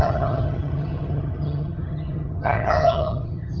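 A dog barking: short barks at the start and again about three seconds in, over a low steady hum.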